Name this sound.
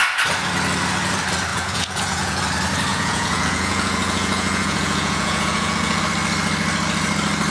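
motorcycle engine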